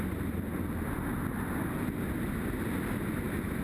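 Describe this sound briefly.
Steady loud rumble of wind buffeting a helmet-mounted action camera's microphone on a moving Yamaha Ténéré motorcycle, mixed with the motorcycle's engine and road noise.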